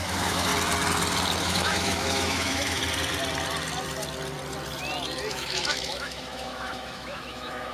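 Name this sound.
aircraft engine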